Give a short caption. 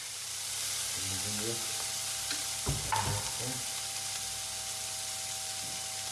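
Clams sizzling as they fry in a stainless-steel pan while wooden chopsticks stir them.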